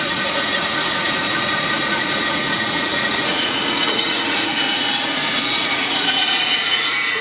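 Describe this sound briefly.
CNC bandsaw running and cutting a circle out of a plywood panel: a steady machine whine over the hiss of the blade in the wood.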